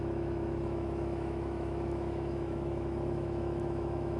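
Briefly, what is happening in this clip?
Yamaha Viking side-by-side's single-cylinder engine running steadily as the machine rolls slowly, heard from inside the cab, with one steady engine tone over a low hum.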